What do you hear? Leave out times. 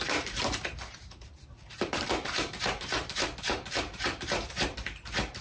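Tarot deck being shuffled by hand.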